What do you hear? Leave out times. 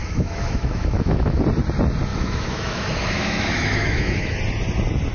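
Engines of 4x4 off-road vehicles running as they drive along a dirt track toward the microphone.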